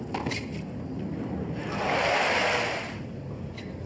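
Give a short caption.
Tennis ball struck by rackets with a few sharp pops.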